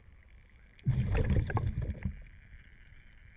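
Underwater, a scuba diver's regulator exhaust releasing a burst of exhaled bubbles about half a second in, lasting about a second. A steady hiss sits underneath.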